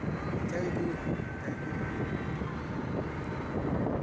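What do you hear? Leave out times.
Steady engine and road noise inside a moving car's cabin, with a man's voice over it.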